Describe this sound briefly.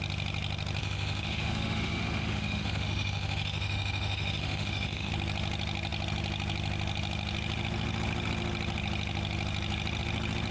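An old vehicle's engine running steadily at low speed as it backs up onto a trailer under its own power.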